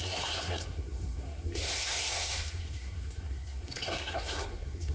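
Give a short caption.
Water poured from a small vessel into an aluminium pot of soaked split moong dal, splashing in three separate pours.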